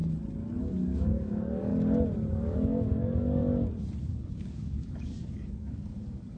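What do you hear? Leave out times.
Road and engine noise inside the cabin of a moving BMW xDrive car: a steady low rumble.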